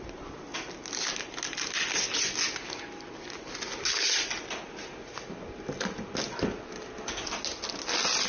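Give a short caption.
Clear plastic wrapping being pulled off a 3D printer and handled, in irregular crinkling rustles with some tearing.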